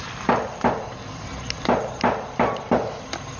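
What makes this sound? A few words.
plant stems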